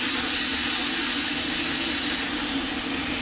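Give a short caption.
Hot-air gun blowing on heat-shrink tubing to shrink it: a steady hiss of air over a steady fan hum.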